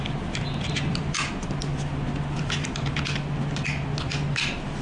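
Sharp plastic clicks and taps as a roller tip is handled and snapped onto the small handpiece of a roller massage machine, with the loudest clicks about one and a half seconds in and just before the end. A faint low hum runs underneath.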